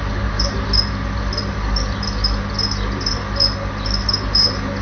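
A cricket chirping in short, high chirps, about two or three a second at an uneven pace, over a steady low hum.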